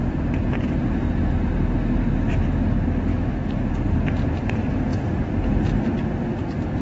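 Steady low engine rumble of a tiller ladder fire truck moving slowly through a tight turn, with a few faint ticks.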